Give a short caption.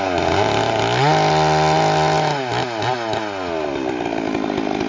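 Two-stroke Stihl chainsaw cutting through the trunk and limbs of a felled tree, the engine held at high revs in the cut. Several times its pitch slides down and climbs back up as the throttle is eased off and opened again between cuts.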